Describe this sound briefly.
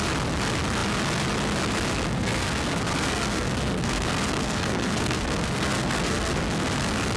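Offshore racing powerboat engines running at high speed, mixed with heavy wind noise on the microphone and rushing water; loud and steady.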